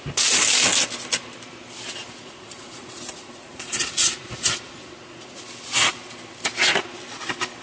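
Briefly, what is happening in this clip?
Sheets of paper-backed wet/dry aluminium oxide sandpaper being handled and flipped through by gloved hands: irregular dry rustles and flaps of the stiff paper.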